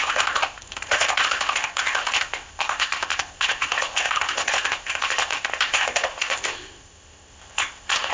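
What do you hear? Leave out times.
Computer keyboard typing in quick runs of keystrokes.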